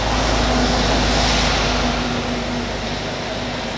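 A bus drives past on a wet road. Its engine rumbles and hums and its tyres hiss; the sound swells about a second in and then fades away.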